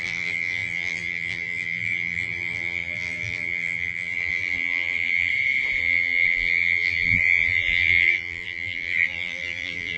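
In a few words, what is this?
insect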